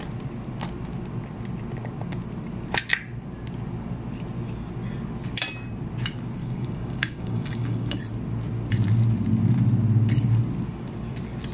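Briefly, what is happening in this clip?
Metal fork clinking and scraping on a ceramic plate while mixing pancit canton noodles with a raw egg, with sharp clinks scattered irregularly through.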